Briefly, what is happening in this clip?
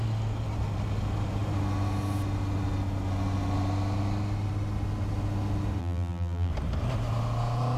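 Motor scooter engine running under way on the road.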